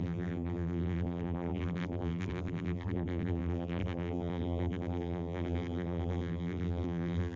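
Mountain bike riding down a rough trail: a steady rush of wind on the microphone over tyres rolling and the bike rattling, with a few sharp knocks about one and a half to two and a half seconds in.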